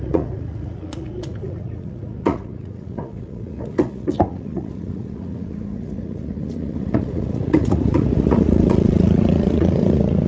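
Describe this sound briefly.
A fish knife knocks and taps against a chopping block while a skipjack tuna is cut, giving sharp irregular knocks.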